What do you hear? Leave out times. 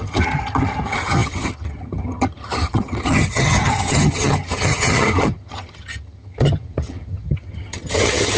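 Hand tools scraping, clinking and tapping on the bare metal van floor as a knife cuts and tears foam away around freshly drilled holes. Irregular clicks and short scrapes.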